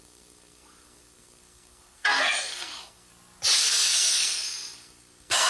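A woman breathing loudly and oddly during an exercise routine, three forced breaths starting about one and a half seconds in. First a short voiced gasp falling in pitch, then a long hissing breath, then a long voiced exhale sliding down in pitch.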